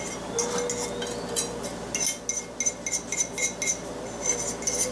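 A utensil scraping and clinking against the inside of a small pot as sticky caramelized coconut is pushed out of it, with a quick run of clinks in the middle.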